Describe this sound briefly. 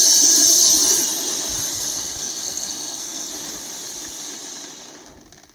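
Vulcan Fire Sphinx Volcano ground fountain firework spraying sparks with a steady high hiss.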